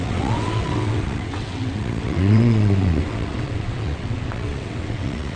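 Yamaha Aerox 155 scooter's single-cylinder engine idling steadily, with one brief throttle blip about two and a half seconds in, the pitch rising and falling back.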